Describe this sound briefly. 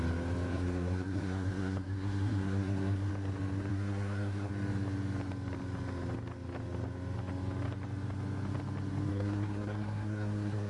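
Snowmobile engine running under way, its pitch rising and falling with the throttle.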